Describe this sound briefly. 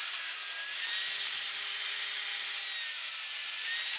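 Skilsaw table saw running and ripping plywood into small squares.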